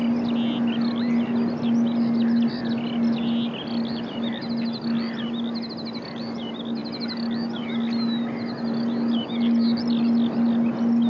Orford Ness National Trust nature reserve, Suffolk. - Bomb-Ballistics building
Skylark recorded through steel railings resonating in the wind recorded with Sound Devices702/MKH50.